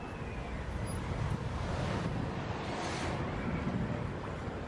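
Open-sided parking tram running along a road, a steady rumble of engine and tyres, with an oncoming shuttle bus passing about halfway through.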